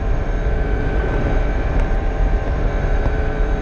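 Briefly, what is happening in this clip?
Yamaha Niken GT's 847 cc three-cylinder engine running at a steady cruise, under heavy wind rush on the helmet microphone.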